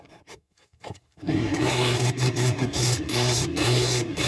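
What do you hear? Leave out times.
Wood lathe running while a gouge cuts a spinning mahogany blank, roughing it from square to round: a steady rasping cut over a low hum.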